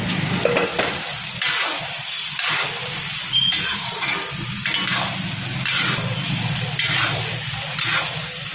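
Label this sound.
frying food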